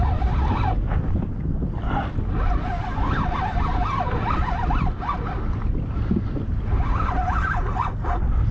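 Wind buffeting the microphone on open water, a steady low rumble, with a wavering high-pitched whine that comes and goes over it.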